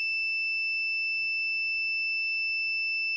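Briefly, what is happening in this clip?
Lost-plane-finder buzzer on a mini quadcopter sounding one steady, very loud, high-pitched tone, set off by the loss of the radio signal.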